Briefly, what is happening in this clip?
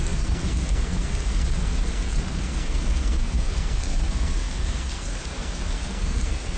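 Steady rain with rolling thunder.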